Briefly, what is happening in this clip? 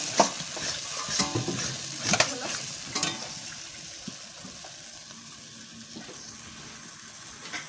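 Curry frying and sizzling in a metal kadai while a metal spatula stirs it, scraping and clicking against the pan.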